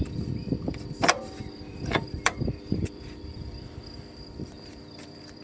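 Slide-bolt latch on a pool ladder step being worked by hand: rubbing and knocking with three sharp clicks in the first few seconds, then quieter handling. A steady high insect trill runs underneath.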